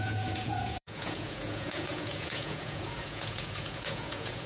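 A few sharp clicks and knocks of kitchen utensils over a faint steady hiss, after a brief high held tone in the first second.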